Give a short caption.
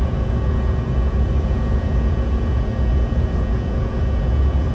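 Steady cabin noise inside a Bombardier CRJ-700 regional jet descending to land: a deep rumble of airflow and its rear-mounted turbofan engines, with faint steady tones above it.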